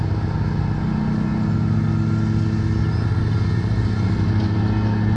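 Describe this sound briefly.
Lawn mower engine running steadily.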